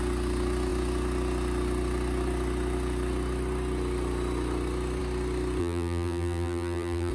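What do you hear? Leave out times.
Gasoline engine of a portable band sawmill running under load as the blade cuts a log into lumber.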